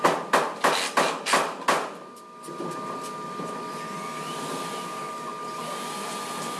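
A quick run of six sharp knocks, about three a second, from work on the wooden ceiling slats of a pavilion being assembled, over a steady machine hum.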